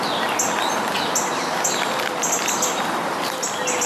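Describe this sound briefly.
Outdoor ambience with songbirds chirping, quick repeated high chirps and short sliding call notes throughout, over a steady background noise with a faint hum.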